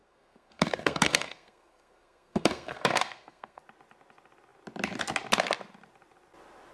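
Three short bursts of rapid clicks and knocks, each lasting under a second, about two seconds apart, with near silence between.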